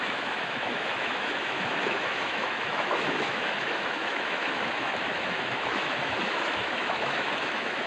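Shallow, muddy creek water flowing steadily over sand, a continuous even rush of running water.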